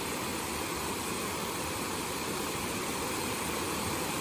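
Water pouring over a broad, low waterfall spillway: a steady, even rushing.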